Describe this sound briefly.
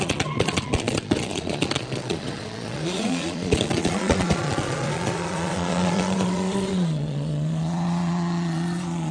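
Cars doing burnouts: engines held at high revs, climbing and dropping again and again, with tyre squeal.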